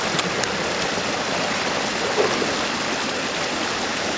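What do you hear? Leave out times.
Water rushing steadily through a breach in a beaver dam, spilling as white water down into the stream below while the dammed pond drains.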